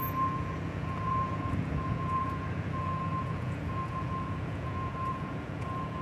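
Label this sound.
backup alarm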